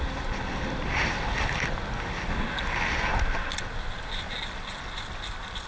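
Low rumble of wind on the microphone, with a few light splashes, a sharp click a little past three seconds in, then a fast, even ticking of a fishing reel being cranked in.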